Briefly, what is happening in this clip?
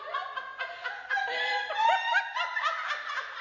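Young woman laughing hysterically in loud, high-pitched squeals that go on without a break.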